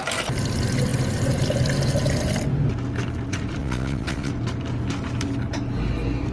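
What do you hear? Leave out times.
A plastic water bottle being filled at a drink-fountain dispenser.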